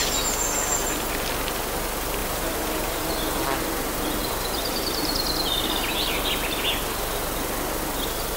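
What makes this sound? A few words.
songbird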